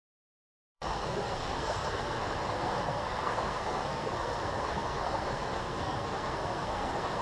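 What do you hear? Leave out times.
Silence.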